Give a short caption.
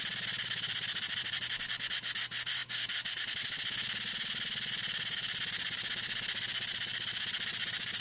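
Stuart 10V model vertical steam engine running on compressed air at reduced pressure, its exhaust giving a rapid, steady hissing chuff.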